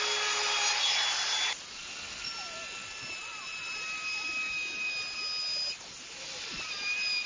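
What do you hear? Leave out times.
Bosch Colt trim router running with a steady high whine as a small roundover bit rounds over the edges of a walnut piece.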